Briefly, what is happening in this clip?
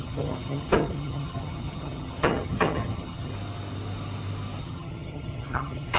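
Scattered knocks and clatters of household objects, about ten spread over the half-minute.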